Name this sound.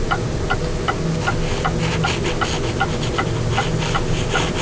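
clock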